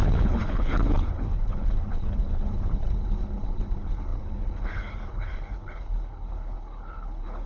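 Low road and engine rumble of a car driving on a highway, picked up by a dashcam microphone inside the car, slowly fading.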